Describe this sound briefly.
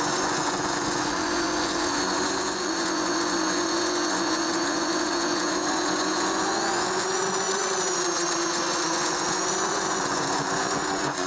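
Micro quadcopter's 2000 kV brushless motors and 5-inch Gemfan props whining steadily in flight, heard from the onboard camera.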